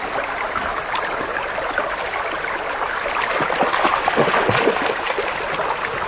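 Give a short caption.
Shallow rocky stream trickling and babbling over stones, with a few scattered clicks.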